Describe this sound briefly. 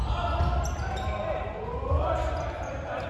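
A basketball bouncing on a hardwood gym floor during play, with sharp thuds at intervals. Players' voices echo in a large indoor sports hall.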